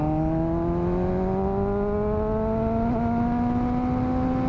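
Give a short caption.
Honda CBR600RR's inline-four engine through a Hotbodies Stinger slip-on exhaust under riding.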